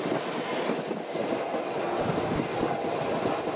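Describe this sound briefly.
Alstom X'Trapolis Mega electric multiple unit passing close by, a steady running noise with its wheels clicking irregularly over the rail joints.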